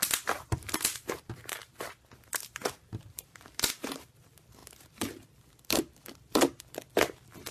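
Slime being squished and pulled by hand, making irregular sharp crackles and pops, a few a second.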